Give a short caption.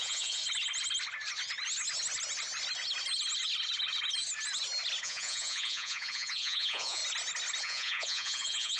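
A bird-lure (pikat) recording of a noisy flock of small songbirds: a dense, unbroken chatter of chirps and trills.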